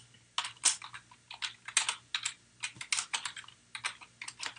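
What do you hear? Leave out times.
Typing on a computer keyboard.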